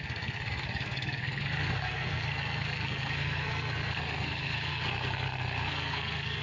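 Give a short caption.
John Deere tractor's diesel engine running steadily under load as the tractor works through a flooded, muddy paddy field, its pitch rising and falling slightly.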